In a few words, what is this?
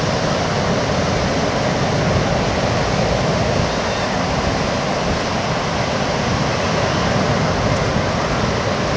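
surf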